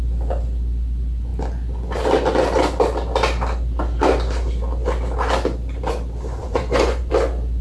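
Hands rummaging inside a small handbag: scattered rustles and light knocks of items being moved about, starting about one and a half seconds in, over a steady low hum.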